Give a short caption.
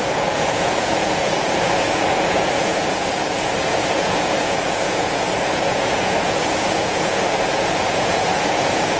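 Steady, unbroken rushing hiss of air in a spray booth as a compressed-air spray gun applies spray-on chrome, with the booth's ventilation running underneath.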